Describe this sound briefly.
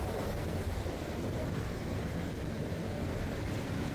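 Hurricane wind and rain.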